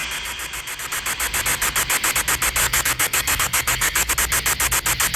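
Spirit-box static from the GhostTube ghost-box app: a hiss chopped into rapid, even pulses several times a second, like a radio sweeping through stations. It dips at first and swells back up about a second in.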